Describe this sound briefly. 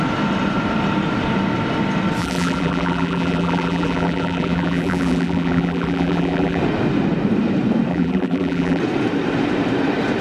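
Passenger train running on the rails, heard from an open carriage window: a steady wheel-on-rail rumble with some clickety-clack over the pointwork.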